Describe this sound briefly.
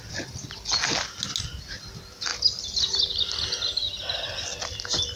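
A dog moving about on grass.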